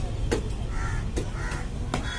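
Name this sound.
knife chopping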